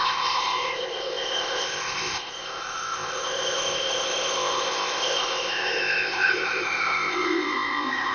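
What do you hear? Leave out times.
Router on a pantorouter running with a steady high whine.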